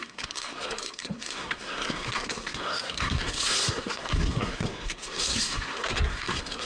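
Scrambling on a chained rock section: a fixed steel chain clinking and knocking against the rock as it is gripped, with scuffs and a few heavier thuds of steps on the rock.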